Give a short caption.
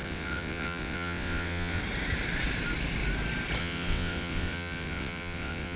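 Low, steady rumble of wind and movement noise on an action camera, with faint short high-pitched tones recurring now and then.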